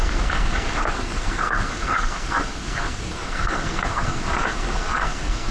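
Deer stags feeding in snow: irregular small crunches and clicks, several a second, over a steady low rumble.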